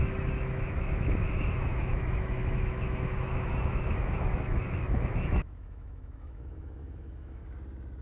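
Yamaha FZS600 Fazer's inline-four engine and heavy wind noise while riding at road speed. About five and a half seconds in the sound cuts off abruptly to a much quieter, steady low engine hum.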